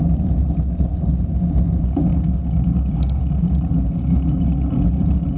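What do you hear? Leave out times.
Bicycle rolling over a packed dirt and gravel trail, heard through a handlebar-mounted camera: a steady rumble of tyres and bar vibration, with a few sharp clicks and rattles.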